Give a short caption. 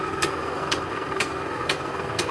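FS 64 level-crossing barrier mechanism raising its boom.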